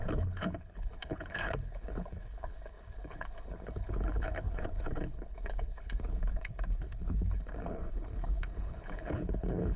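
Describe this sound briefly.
Underwater sound picked up by a camera mounted on a speargun: a steady low rush of water with frequent clicks and crackles.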